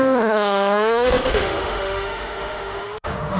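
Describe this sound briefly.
Ford Fiesta RS WRC rally car's 1.6-litre turbocharged four-cylinder engine revving hard, its pitch climbing and dropping again and again through quick gear changes as the car passes.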